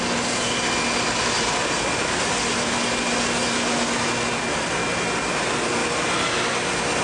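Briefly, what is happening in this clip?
Dry ice production machine running, a steady even hiss and hum with a few faint steady tones that come and go, while dry ice streams out of its chute.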